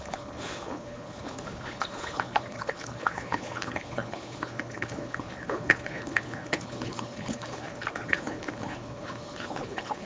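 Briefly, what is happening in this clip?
Mother boxer licking and mouthing a newborn puppy's amniotic sac to free it.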